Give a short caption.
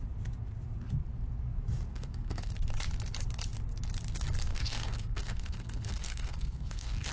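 Foil trading-card pack torn open by hand.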